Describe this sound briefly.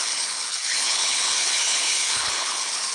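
Vintage Craftsman corded electric drill running under load as a quarter-inch bit bores through a block of wood. The noise swells and eases a couple of times as the bit bites, with a thin high whine from the motor throughout.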